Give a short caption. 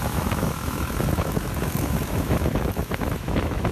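City bus in motion, heard from inside: the engine running under a steady rumble of road and wind noise, with a faint steady whine and a few knocks and rattles.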